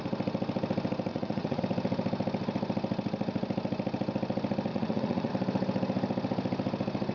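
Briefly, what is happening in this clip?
Briggs & Stratton 5 hp single-cylinder engine on a minibike running steadily right after its first start-up from new old stock.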